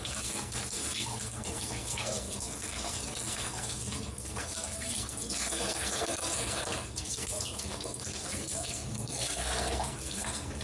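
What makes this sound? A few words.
running water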